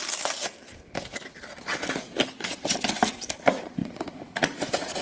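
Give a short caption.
Cardboard Funko Mystery Mini blind box being opened by hand: its tucked flap is pried up and torn, with a close run of clicks, scrapes and rustles of thin cardboard.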